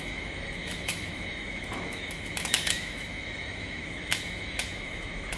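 Cooked crab shell being cracked and broken apart by hand: a handful of sharp cracks, the loudest cluster about halfway through, over a steady high-pitched drone.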